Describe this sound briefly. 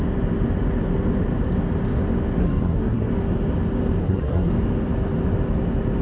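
Steady harbour ambience: a low rumble and hiss with a constant hum running through it.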